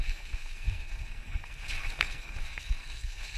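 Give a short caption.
Mountain bike riding fast down a muddy dirt trail: tyres churning and splashing through wet mud, with an uneven low rumble and knocking as the bike jolts over the rough ground.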